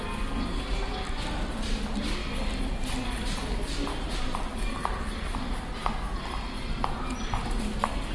at the the cash area of a swedish furniture house - cash, shopping waggons and muzak
soundmap nrw - social ambiences and topographic field recordings